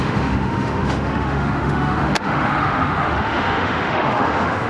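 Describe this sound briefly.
Road traffic passing on a multi-lane street: cars and trucks going by in a steady noise.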